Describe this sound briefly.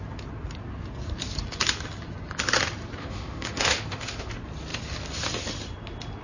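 Protective wrap being peeled off a new laptop: crinkling and rustling of the sheet.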